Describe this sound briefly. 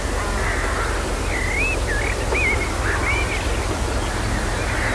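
Birds calling and singing over a low, steady rumble.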